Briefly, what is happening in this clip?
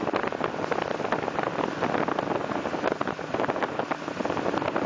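Motorboat under way: steady rushing wind buffeting the microphone, over the boat's running engine and water noise.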